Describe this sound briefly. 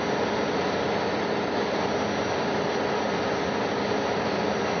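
Ship's engine-room machinery running: a loud, steady drone with a few low hum tones under a broad even noise, unchanging throughout.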